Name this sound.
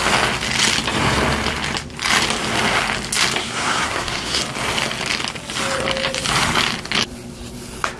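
cookies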